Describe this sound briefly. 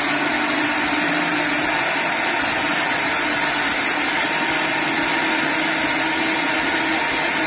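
Countertop blender running at a steady speed, motor and blades churning broccoli florets in milk, oil and sugar into a cake batter.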